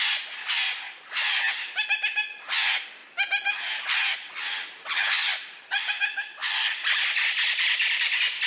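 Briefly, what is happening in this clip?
Parrot squawking: a rapid run of short, harsh squawks with a few quicker pulsed calls among them.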